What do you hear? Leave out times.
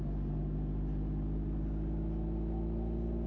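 Motorcycle engine running steadily under way.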